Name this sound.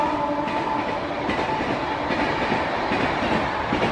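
train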